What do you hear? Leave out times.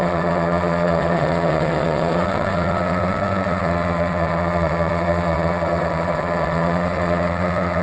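Blade 350QX quadcopter's four brushless motors and propellers running with a steady hum, heard up close from the camera on board.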